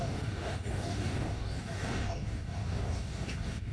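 A steady low rumble of outdoor noise with faint voices in the background.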